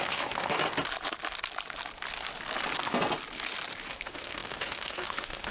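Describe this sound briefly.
Plastic biscuit wrappers crinkling and tearing as packets are opened, with hard biscuits clicking and clattering as they are tipped into a steel bowl.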